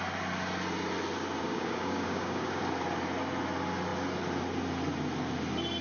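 Mercedes Unimog's diesel engine running steadily under load as it tows a Toyota Land Cruiser 79 and a Jeep Cherokee on a strap through deep muddy water, with water churning around the wheels.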